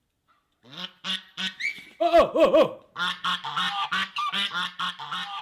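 Domestic geese honking loudly, several birds calling over one another in a rapid, agitated run that starts about half a second in. The loudest calls come near the middle.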